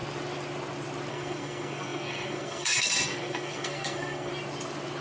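Pot of stew bubbling on an electric stovetop over a steady low hum. A brief, loud clatter of dishware comes a little under three seconds in.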